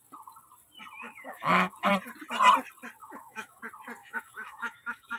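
Domestic geese calling while they feed from a bowl of grain. About one and a half seconds in come three loud honks close together, then a quick, even run of short, softer calls, about four or five a second.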